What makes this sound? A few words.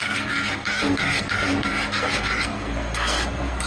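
spoon stirring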